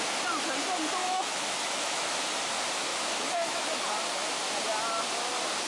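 Waterfall cascading over boulders into a pool: a steady, unbroken rush of falling water. Faint voices talk briefly over it now and then.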